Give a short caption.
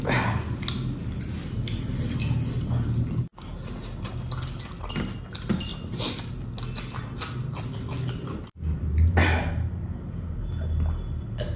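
Close-up eating sounds of a man eating fish masala by hand: chewing, lip-smacking and sucking, with a few louder smacks.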